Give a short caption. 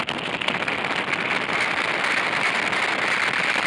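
Wind rushing over a motorcycle-mounted camera's microphone at highway speed, with tyre and road noise underneath: a steady rushing hiss that swells and eases a little, with no engine note standing out.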